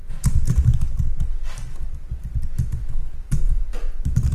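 Typing on a computer keyboard: an irregular run of keystrokes.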